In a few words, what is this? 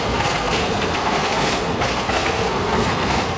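steam train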